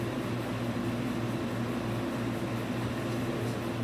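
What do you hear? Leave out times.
Wooden toy train track pieces clacking against one another as they are handled and sorted.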